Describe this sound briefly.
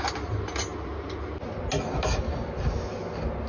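A hand tool scraping on wood, with irregular rubbing and a few sharp knocks.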